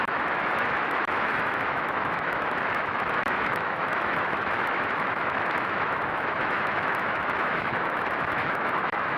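Steady rush of water and wind as an A-class catamaran sails at about eight to nine knots, spray running along the hull.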